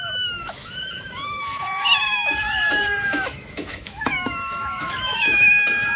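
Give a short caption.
A large group of kittens meowing all at once, many high calls overlapping and rising and falling in pitch.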